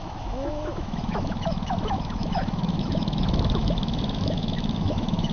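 Sharp-tailed grouse calling on a lek: a few low, arching coos near the start, then a quick run of short, rising clucks and cackles from several males over steady low background noise.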